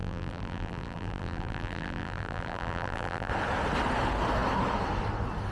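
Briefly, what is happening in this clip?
Street traffic: motor vehicles driving past one after another, with engine rumble swelling as each passes.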